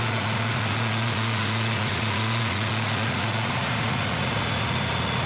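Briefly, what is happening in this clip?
Farm machinery engine running steadily at constant speed with a deep, even hum.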